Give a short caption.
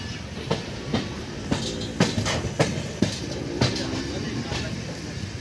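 Indian Railways passenger coach running into a station, its wheels clattering over rail joints and points in irregular clicks and knocks over a steady rolling rumble, heard from an open coach doorway.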